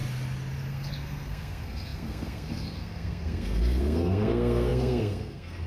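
Diesel locomotive shoving loaded stone hopper cars up a steep grade. Its engine drones steadily at first, then revs up about three and a half seconds in and eases back down a second or so later.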